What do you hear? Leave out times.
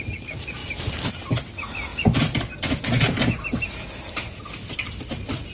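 Chickens clucking, with runs of short high chirps, over the rustling and crackling of tomato plant stems and leaves being handled.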